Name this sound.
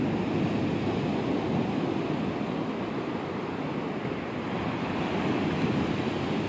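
sea waves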